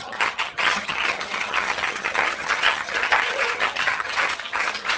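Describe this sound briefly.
Comedy audience applauding a punchline, many hands clapping at once.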